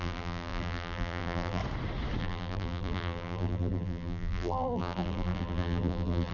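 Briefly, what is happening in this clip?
Wind buffeting an action camera's microphone over the rolling and rattling of a freeride mountain bike descending a trail at speed. The noise is steady.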